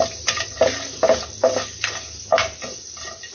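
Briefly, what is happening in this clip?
Wooden spatula scraping and knocking around a nonstick kadhai in repeated, irregular strokes, stirring whole spices (cinnamon, black cardamom, cloves) in hot oil, with a light sizzle of the oil.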